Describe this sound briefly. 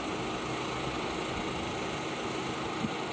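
A small engine running steadily at a constant speed, with a steady hum.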